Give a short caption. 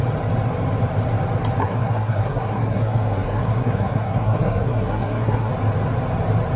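Steady low mechanical hum in a kitchen, even throughout.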